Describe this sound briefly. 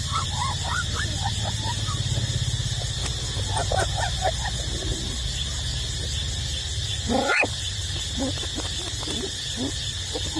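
Puppies whimpering and squeaking in many short, high calls.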